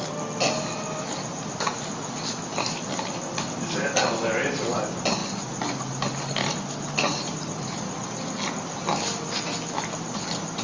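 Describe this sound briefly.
English bulldog breathing and snuffling noisily, with occasional grunts, over a low steady background hum.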